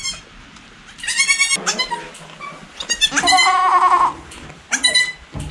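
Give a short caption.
Nigerian Dwarf goats bleating: five separate calls, some high-pitched.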